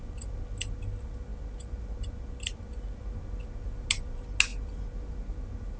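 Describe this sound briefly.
Tailor's shears snipping excess polyester batting from a sleeve seam allowance: a scattering of short, crisp snips.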